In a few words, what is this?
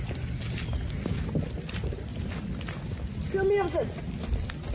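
child voice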